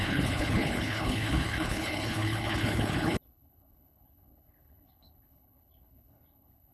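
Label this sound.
engine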